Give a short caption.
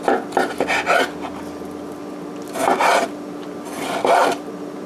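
Chef's knife slicing a tomato on a bamboo cutting board: groups of short cuts.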